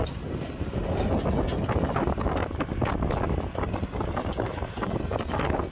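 Kubota tractor's diesel engine running steadily while plowing, with many short clatters throughout and wind buffeting the microphone.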